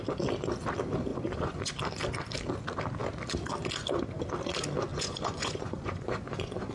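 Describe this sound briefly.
Close-miked chewing and biting of spicy braised octopus tentacles: an irregular, continuous run of sharp, wet mouth clicks.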